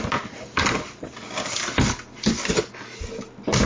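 Hands rummaging in an opened cardboard shipping box: a few irregular short knocks, scrapes and rustles of cardboard and packaging being handled.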